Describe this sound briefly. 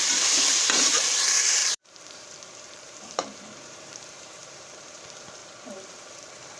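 Onions and tomatoes sizzling loudly as they fry in oil in a pressure cooker pot.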